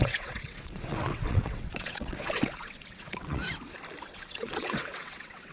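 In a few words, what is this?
paddle splashes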